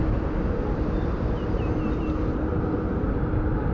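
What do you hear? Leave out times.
Steady low rumbling outdoor background noise.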